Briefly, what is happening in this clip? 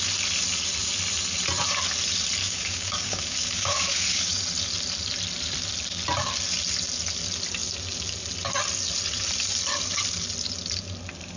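Fish pieces frying in shallow oil in a pan.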